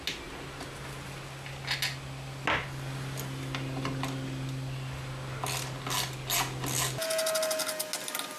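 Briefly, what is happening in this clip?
Ratchet wrench clicking as small rusted bolts are backed out of a cast transaxle case, with scattered metallic clicks and clinks.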